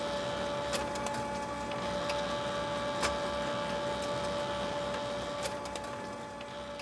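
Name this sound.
machinery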